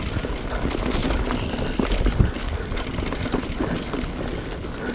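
Mountain bike rolling over rough trail: tyres on dirt, rocks and roots, with a continuous rattle and knocking from the bike over a low rumble. One harder knock comes a little before halfway through.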